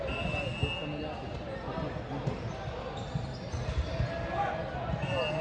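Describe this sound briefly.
Indoor volleyball being played in a large gym: ball hits and the short squeaks of sneakers on the hardwood court, under indistinct calls from players and spectators.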